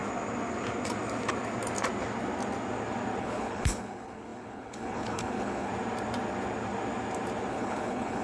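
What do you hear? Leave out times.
Small metallic clicks and taps of hand tools working at the valve adjuster in the open tappet inspection port of a Suzuki DR-Z125 cylinder head.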